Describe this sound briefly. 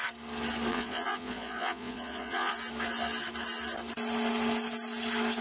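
Laguna 1836 wood lathe spinning a walnut-and-resin platter while a carbide finishing tool with a negative-rake insert scrapes the face.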